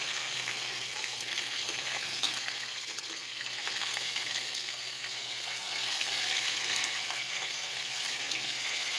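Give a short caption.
Chicken pieces frying in hot oil in a pan.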